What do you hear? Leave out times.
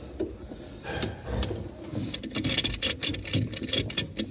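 Faucet mounting hardware being tightened up under a kitchen sink by hand, in runs of rapid ratcheting clicks, with rubbing and bumping of the hoses and fittings in between.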